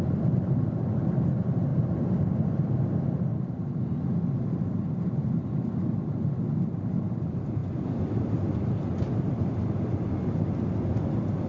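Steady low rumble and rush of a Boeing 777 cabin in cruise flight: engine and airflow noise heard from inside the cabin.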